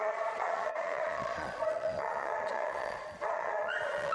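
A young black German Shepherd whining in a string of long, high, steady-pitched whines, one after another with short breaks.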